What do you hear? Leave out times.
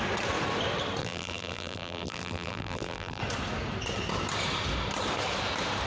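Badminton rally: sharp clicks of rackets striking the shuttlecock.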